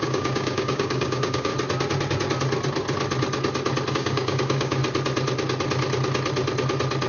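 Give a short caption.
CNY portable embroidery machine: several short beeps from its control-panel keys.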